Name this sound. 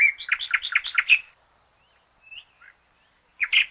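bird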